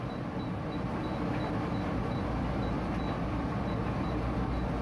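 Steady mechanical hum of a commercial refrigerator's refrigeration unit running, with the low hum growing louder about two seconds in, and a faint, even ticking about three or four times a second.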